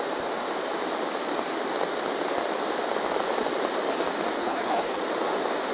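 Floodwater rushing down a river swollen by tropical-storm rain, a steady dense noise.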